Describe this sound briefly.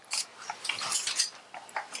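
Irregular metallic clinks, knocks and rattles of hand tools and metal parts as the top motor mount is worked loose from a Harley-Davidson engine.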